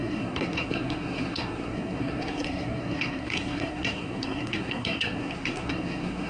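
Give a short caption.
Close-up eating sounds: scattered soft clicks and wet smacks of chewing, and fingers picking flesh off a fried moonfish on a plate, over a faint steady hum.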